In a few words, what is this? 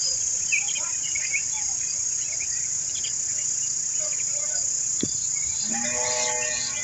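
birds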